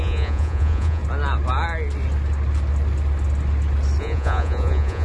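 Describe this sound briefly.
A heavy diesel truck's engine droning steadily, as heard inside the cab while driving.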